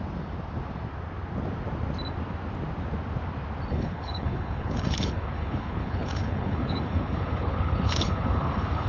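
Amtrak P42 diesel locomotive approaching at the head of a passenger train, its engine rumble growing steadily louder. A few short sharp clicks come around the middle, and the locomotive's horn starts sounding just at the end.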